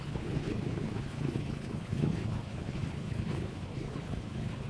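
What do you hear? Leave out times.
Domestic cat purring faintly and steadily while being stroked.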